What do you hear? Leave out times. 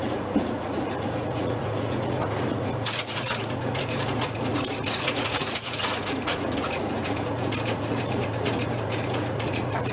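Relays and crossbar switches of a 1971 Fujitsu crossbar PBX clicking and clattering irregularly as the exchange operates, over a steady electrical hum.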